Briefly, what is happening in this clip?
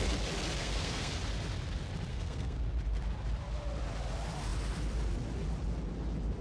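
Napalm bombs exploding along a tree line in a film battle scene.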